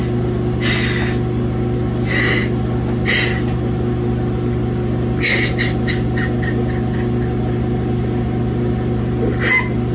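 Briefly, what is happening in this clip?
Bathroom exhaust fan humming steadily under a woman crying.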